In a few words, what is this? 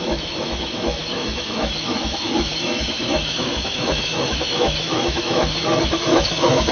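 steam engine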